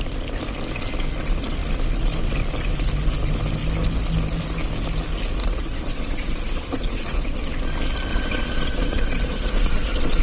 Centre, Ottignies-Louvain-la-Neuve, Belgique - Underground pipe
Louvain-La-Neuve is an utopian city, where surface is pedestrian and underground is sights to cars. Also, the underground places are crossed with myriad of big pipes ; inside there's water, drains, gas, electricity, etc... This is a recording of one of these pipes.
24 March 2016, 16:30